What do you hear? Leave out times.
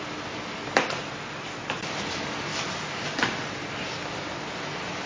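Sandal soles tapping on a wooden floor a few times as feet shift.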